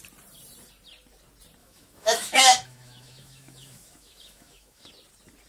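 A lamb coughing twice in quick succession, two short loud coughs.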